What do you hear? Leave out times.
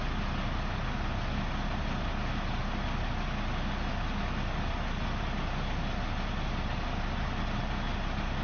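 Freightliner Columbia semi truck's diesel engine idling steadily.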